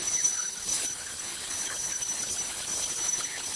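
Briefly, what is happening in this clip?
ShopBot CNC router spindle spinning up.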